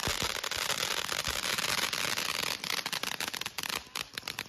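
A ground fountain firework spraying sparks, with a steady hiss and dense crackling. About three seconds in the hiss drops away and it breaks into separate sharp crackles and pops that thin out near the end as the fountain burns down.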